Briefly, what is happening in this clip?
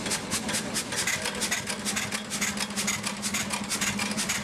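Amanco 8 HP Mule Team hit-and-miss stationary petrol engine running steadily, with a fast, even mechanical clatter.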